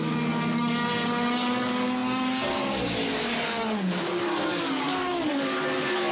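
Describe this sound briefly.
Engines of several GTO and GTP race cars at racing speed, overlapping as a pack goes by, their pitch rising and falling with throttle and gear changes.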